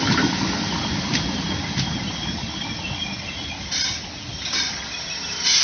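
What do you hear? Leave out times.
DART electric commuter train moving along the platform: wheels rumbling on the rails.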